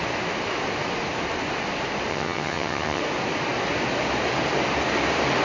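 Steady rain falling, an even hiss that grows a little louder and deeper from about halfway through.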